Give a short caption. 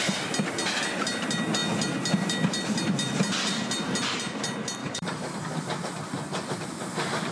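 Steam locomotives.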